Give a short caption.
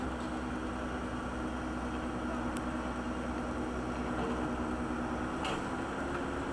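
Case backhoe's engine running steadily while the hydraulic boom works, its pitch dipping and rising a little a few times. A few sharp clacks of metal or tool strikes.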